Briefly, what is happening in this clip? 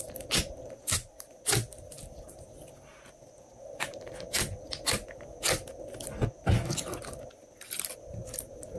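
Glossy slime being stretched, pulled and kneaded by hand, with sticky pops and crackles that come in clusters of sharp clicks.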